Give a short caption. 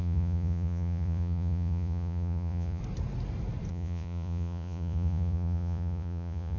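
Car driving on a wet road, heard from inside the cabin: a steady low engine and road drone that swells and eases a little, with tyre noise underneath.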